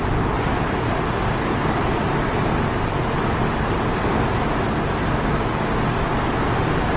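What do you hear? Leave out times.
Steady rushing hum of an underground metro platform with an MTR K-Train electric multiple unit standing at it, doors open, its equipment and the station ventilation running evenly with no change.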